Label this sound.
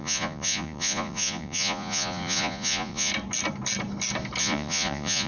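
ratchet wrench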